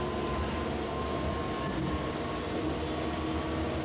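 Hamburg U-Bahn DT5 electric train's traction equipment humming: a steady low drone with thin, steady whining tones above it, from motors the uploader calls worn.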